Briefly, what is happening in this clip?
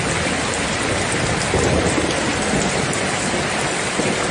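Steady rain.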